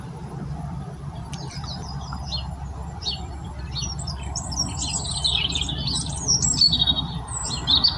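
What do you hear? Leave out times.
Small songbirds twittering and chirping in two lively spells of quick, high trills, over a low steady outdoor rumble.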